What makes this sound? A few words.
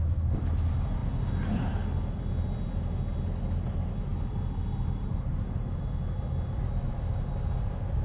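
truck engine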